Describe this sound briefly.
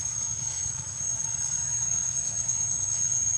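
A steady, high-pitched insect drone, its pitch creeping slowly upward, over a steady low rumble.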